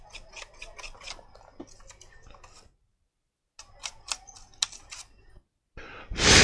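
Light clicks and taps of handling, then two short hissing blasts of air near the end, blown through a laptop's cooling fan to clean it.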